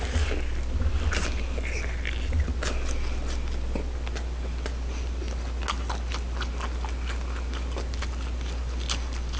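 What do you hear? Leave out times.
Close-miked eating: biting and chewing a hand-held piece of barbecued pig's trotter (jokbal).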